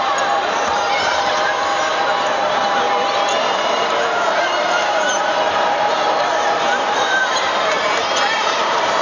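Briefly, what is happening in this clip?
A basketball bouncing on a hardwood court, with short squeaks from players' shoes, over the steady chatter of an arena crowd.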